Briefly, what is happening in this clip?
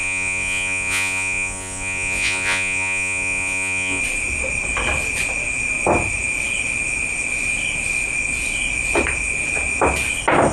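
Pool balls clicking on a pool table: scattered sharp cue-ball strikes and ball-on-ball knocks.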